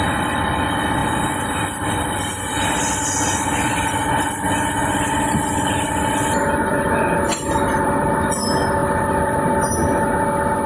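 Steady drone of running factory machinery with a constant high whine, with a short knock near the start and another about five and a half seconds in.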